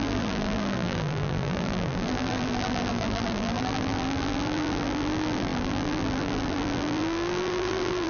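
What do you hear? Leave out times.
FPV racing quadcopter's brushless motors and propellers whining, the pitch gliding up and down as the throttle changes, over a constant rushing hiss of propeller wash and air.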